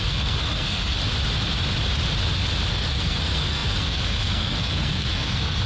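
Steady wind buffeting an outdoor microphone: a low rumble with an even hiss over it.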